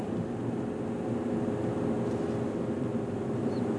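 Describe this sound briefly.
Pickup truck driving on the road, heard from inside the cab.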